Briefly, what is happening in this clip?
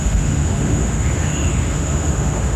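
Evening outdoor ambience: a steady high-pitched insect drone, with a few short bird chirps scattered through it over a low rumble.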